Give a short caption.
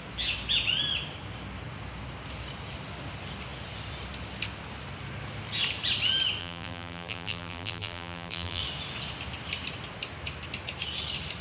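Marmosets calling from the tree.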